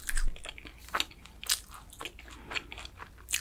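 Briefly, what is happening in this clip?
Close-miked crunching and chewing of flaky, caramelized kouign-amann pastry, with many short, sharp crackles as the crisp layers break in the mouth.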